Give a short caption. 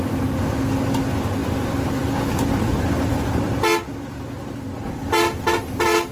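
Steady engine and road noise inside a moving coach bus, with a low hum.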